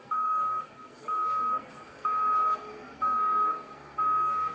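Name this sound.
reversing alarm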